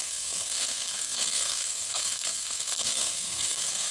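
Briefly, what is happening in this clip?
Dry, ripe wheat stalks rustling and crackling as they are cut and gathered by hand in continual quick handfuls.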